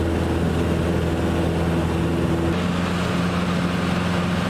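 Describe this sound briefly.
Cabin drone of a Cessna 310's twin piston engines and propellers in flight: a loud, steady low hum with several stacked tones.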